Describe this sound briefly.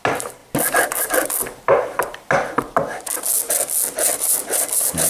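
Rubber brayer rolling printing ink out on a glass slab, a sticky rasping with each stroke.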